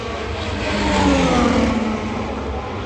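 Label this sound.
race car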